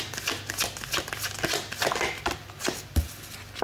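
Tarot cards being shuffled by hand: a run of quick, irregular soft flicks and taps of the cards against each other, thinning out a little before the end with one duller knock.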